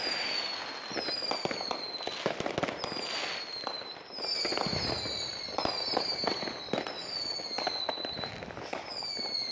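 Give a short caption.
Fireworks going off thick and fast: a dense run of bangs and crackles throughout.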